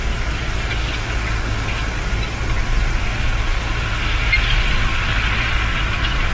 tractor doing its thing on the field in the distance. going back and forth, dragging some kind of farming contraption. (roland r-07)
wielkopolskie, Polska, 14 August 2019, ~12:00